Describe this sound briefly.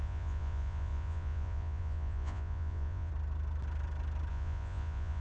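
Massey Ferguson tractor's Perkins 4.203 four-cylinder diesel running steadily at idle.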